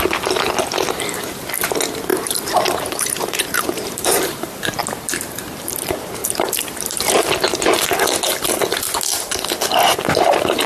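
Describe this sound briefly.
Close-miked eating of a sauce-covered seafood boil: biting and wet chewing in irregular bursts of sharp clicks.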